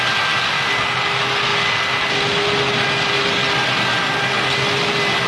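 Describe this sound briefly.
Combine harvester running as it works through standing corn: a steady machine noise with a constant whine.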